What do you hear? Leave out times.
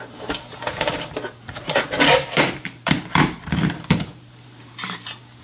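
Light handling noises as a scale and parts are set up.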